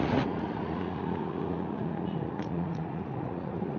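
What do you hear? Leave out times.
Motorcycle engine running while riding along a road, its pitch rising and falling with speed, with wind rush on the microphone.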